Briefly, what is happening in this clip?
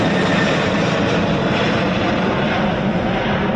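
Airbus A300 freighter's twin jet engines at takeoff power: a distant low rumble.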